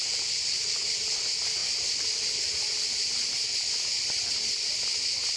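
Chorus of cicadas singing in the trees, a steady high-pitched buzz that never breaks.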